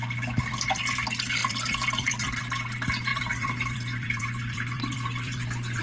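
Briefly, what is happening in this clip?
Steady trickling and dripping water over a low, steady hum, with small splashes from a metal spoon scooping in a plastic tub of water.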